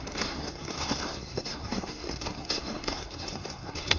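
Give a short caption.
Razor-blade scraper rasping in irregular strokes against a vinyl decal on a truck's rear window glass.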